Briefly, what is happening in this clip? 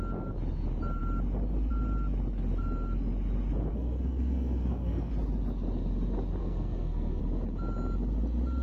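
Kawasaki wheel loader's diesel engine running heavily.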